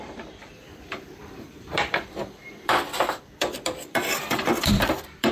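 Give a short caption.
A stainless-steel gas stove being lit with a stick lighter under a steel pot.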